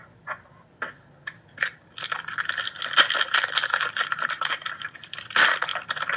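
Foil wrapper of an SP Authentic trading card pack crinkling and tearing as it is ripped open: a dense crackle of crinkles and sharp snaps that starts about one and a half seconds in and is loudest near the end, after a few light taps as the pack is picked up.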